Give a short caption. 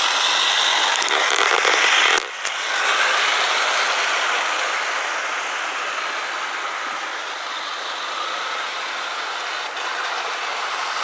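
O gauge model train running on garden-railway track.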